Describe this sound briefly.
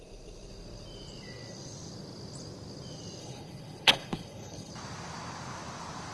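A traditional bow shot.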